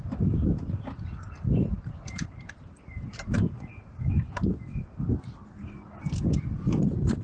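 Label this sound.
ratchet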